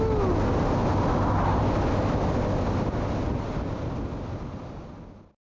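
Wind noise on the microphone mixed with motorcycle engine and road noise while riding at speed, steady and then fading out shortly before the end.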